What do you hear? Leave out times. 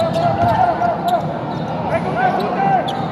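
Basketball game in play: sneakers squeaking repeatedly on the court and the ball bouncing, over steady background noise.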